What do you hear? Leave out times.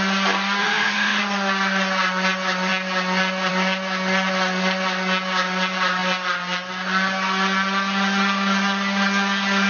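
Handheld electric power tool running steady and whining while it works a curved wooden canoe part.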